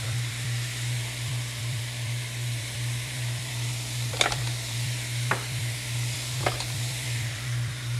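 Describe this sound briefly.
Mixed vegetables sizzling in a pan with a steady hiss over a low pulsing hum, with a few light clicks.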